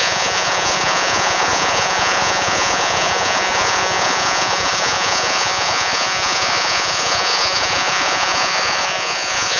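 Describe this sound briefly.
Band saw running with its blade cutting a curved edge through wooden boards. A steady motor hum sits under the loud cutting noise, with faint high whines that come and go as the wood is fed.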